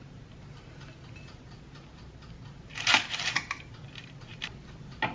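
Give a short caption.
Scattered scrapes, clinks and taps of cookie-dough handling: a silicone spatula in a glass mixing bowl and a metal spring-release cookie scoop dropping dough onto a parchment-lined baking tray.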